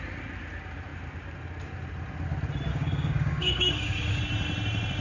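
Vehicle engine running close by in street traffic. A little past halfway a vehicle horn sounds and is held for nearly two seconds.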